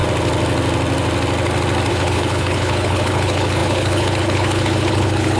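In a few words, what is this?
radial engine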